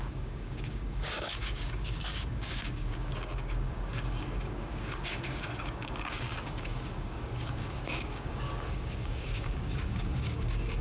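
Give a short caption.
Cardboard pen gift box being handled and opened: the paperboard sleeve slid off, the lid lifted from the black rigid box and the card insert pulled out. Scattered light taps, scrapes and paper rustles over a steady low hum.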